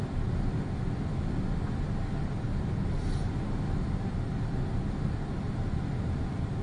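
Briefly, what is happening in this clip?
Inside the cabin of a Boeing 787-8 airliner in descent: a steady low rumble of airflow and engines, with a faint steady whine on top.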